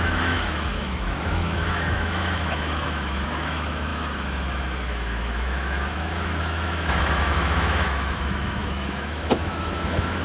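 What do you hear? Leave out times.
Car driving along a road: a steady low engine drone with road and tyre noise.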